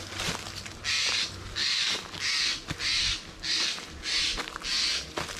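Hiker's footsteps crunching on a trail at a steady walking pace, about one and a half steps a second, starting about half a second in.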